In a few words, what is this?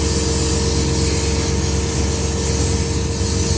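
background hiss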